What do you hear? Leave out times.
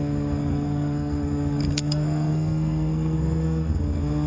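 Snowmobile engine running steadily under way, its pitch dipping and rising slightly a few times as the throttle changes.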